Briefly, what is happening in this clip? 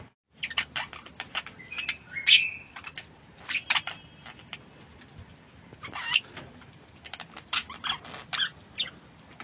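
Budgerigars chattering in a cage.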